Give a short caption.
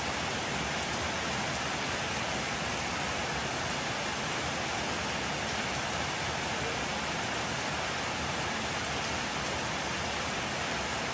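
Heavy rain falling steadily on a wet street, an even hiss.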